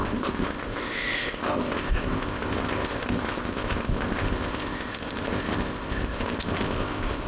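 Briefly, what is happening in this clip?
Rockrider XC900S mountain bike ridden over rough quarry ground.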